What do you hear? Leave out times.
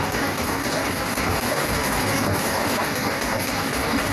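Stone jaw crusher running, with rock clattering and cracking continuously in the jaws over a steady low machine hum.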